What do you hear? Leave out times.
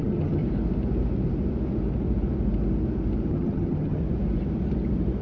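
Steady low rumble of a car driving on a smooth road, heard from inside the cabin, with a couple of faint clicks.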